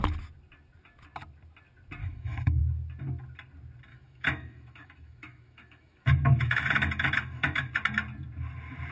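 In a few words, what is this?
truck engine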